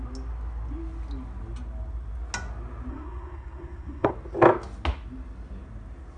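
Glass bowl, used as a lid, being lifted off a nonstick pan and set down: a few clinks and knocks, the loudest about four and a half seconds in, over a steady low hum.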